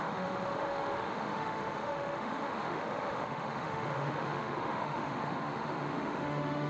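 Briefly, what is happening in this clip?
KiHa 40 diesel railcar running with the window open: the diesel engine and wheel-on-rail noise get steadily louder as the railcar works harder.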